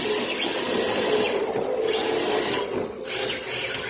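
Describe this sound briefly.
Electric motor of a 1/10-scale MST RMX 2.0 RC drift car whining as it drives, with its hard tyres scrubbing on tile.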